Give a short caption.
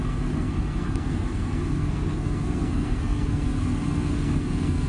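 Heavy diesel machinery running steadily.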